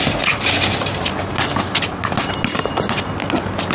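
Basketball bouncing on a hard outdoor court, with players' footsteps: a string of sharp, irregular thuds and knocks, the loudest about two seconds in.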